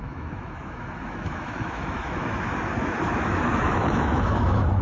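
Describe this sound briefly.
A car driving past.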